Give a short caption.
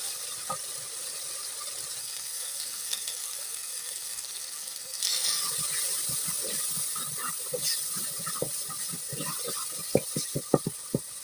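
Chopped tomatoes and onions sizzling in oil in a metal pot while a wooden spoon stirs and knocks against the pot.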